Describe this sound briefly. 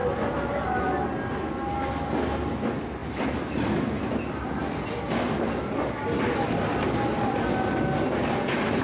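Steady background hum of a large exhibition hall, with faint distant sounds and occasional soft knocks and thuds.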